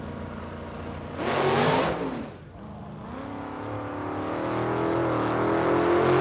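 Drag car's engine at the starting line: idling, a short sharp rev about a second in, then the revs climb and are held high as the car gets ready to launch.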